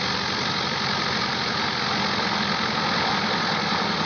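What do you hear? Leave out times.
North American T-6 Texan's Pratt & Whitney R-1340 nine-cylinder radial engine and propeller running as the plane taxis toward the listener.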